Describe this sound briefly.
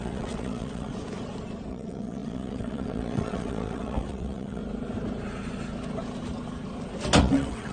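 Vehicle engine idling steadily.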